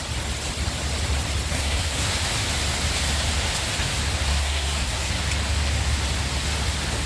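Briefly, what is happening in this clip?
Light rustling and crinkling of a woven coconut-leaf wrapper as puso (hanging rice) is peeled open by hand, over a steady hiss and low rumble of outdoor noise.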